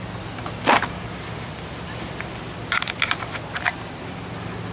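Hard plastic knife sheath and knife clicking as they are handled: one sharp click about a second in, then a quick run of several clicks about three seconds in, over a faint steady low hum.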